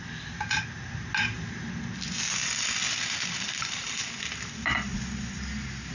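Food sizzling in hot fat in a frying pan, swelling in the middle, with a few sharp clicks of utensils against the pan.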